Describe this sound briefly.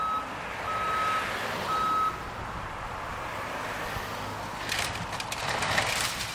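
Traffic passing on a wet road, its tyre hiss swelling and fading several times over the steady running of a wheeled excavator's diesel.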